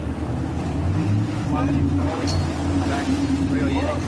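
Sportfishing boat's engine running at a steady low drone, with faint voices in the background.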